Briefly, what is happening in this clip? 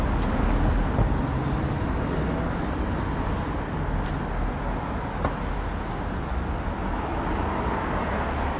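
Road traffic on a city street: a steady rumble of engines and tyres.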